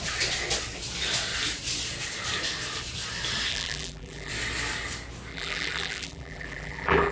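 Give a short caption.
Hands rubbing shaving foam into a beard.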